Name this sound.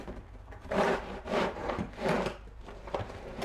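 snow shovel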